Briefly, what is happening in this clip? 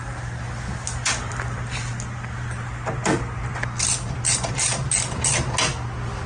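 Sharp clicks and knocks of metal parts as a washing machine's sheet-metal cabinet and panels are fitted back together with a hand screwdriver.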